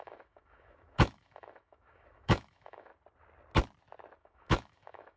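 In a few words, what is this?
revolver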